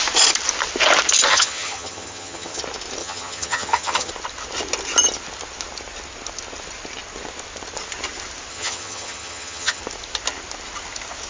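Wood fire crackling and popping in a small stainless-steel box stove, with scattered sharp pops over a faint steady hiss; the loudest clusters of pops come about a half and one and a half seconds in.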